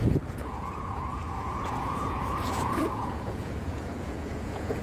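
A vehicle siren sounding in a quick, wavering wail for about three seconds, starting about a second in. A short low thump comes just before it.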